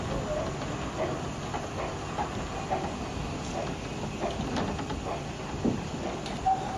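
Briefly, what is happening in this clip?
Steam hissing from a shunting narrow-gauge steam locomotive, with scattered knocks and clanks as its vintage carriages roll slowly past.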